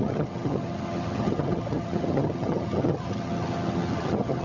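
Stingray 185LS sterndrive runabout's engine running steadily at wakeboard-towing speed, under wind noise on the microphone and rushing water, with short irregular knocks throughout.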